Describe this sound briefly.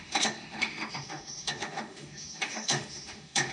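Steel wrenches clicking and clinking against a fuel line fitting as it is tightened with a line wrench and a backup open-end wrench. The sharp metallic clicks come in irregular clusters as the wrenches are repositioned and turned.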